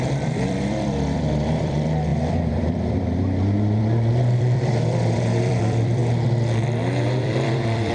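A compact demolition-derby car's engine revving under load, heard from inside the car: the pitch surges up and down about a second in and again near the end, holding steadier in between.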